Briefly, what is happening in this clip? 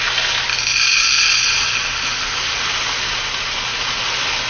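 Dry brown rice pouring from a paper bag into a rice cooker's metal inner pot.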